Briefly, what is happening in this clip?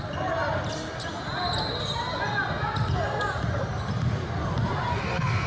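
Basketballs bouncing on a hardwood gym floor during a game, with the voices of players and spectators in the gym.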